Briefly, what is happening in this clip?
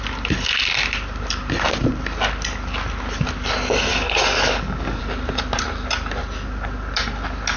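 Close-miked eating sounds of people chewing rice and pork curry eaten by hand, with many short wet clicks and smacks scattered through.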